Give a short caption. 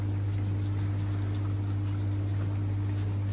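Steady low hum of a pedicure chair's built-in back massager running, with faint repeated rasping strokes of a paddle foot file scrubbing the sole of a foot.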